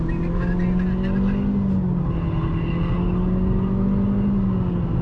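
Car engine and road noise heard from inside the cabin while driving on a highway. The engine holds a steady drone whose pitch edges up and eases back twice.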